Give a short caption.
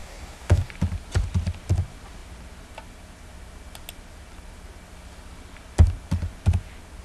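Typing on a computer keyboard: quick runs of keystrokes in several bursts.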